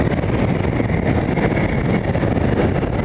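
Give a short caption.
Wind buffeting a skier's camera microphone during a downhill run, mixed with the hiss of skis gliding over packed snow.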